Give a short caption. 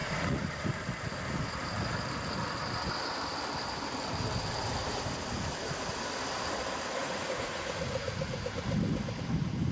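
Gauge 1 model trains running on an outdoor garden railway: a steady mechanical rumble of wheels and motors on the rails.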